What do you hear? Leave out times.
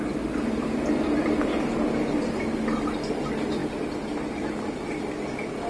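Marine aquarium water circulating, with a steady trickling and dripping over a faint steady hum.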